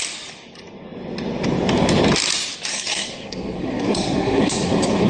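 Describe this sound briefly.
Cordless drill-driver with a hex bit running in several short bursts, backing out 5 mm Allen-head bolts from a power seat's metal frame, with sharp metallic clicks between and during the runs.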